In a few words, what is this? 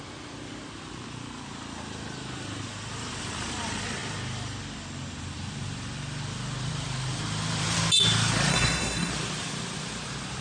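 vehicle horn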